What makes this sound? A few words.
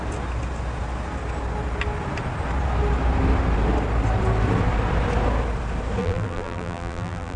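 traffic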